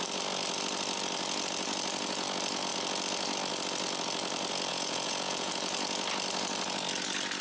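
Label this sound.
brush cutter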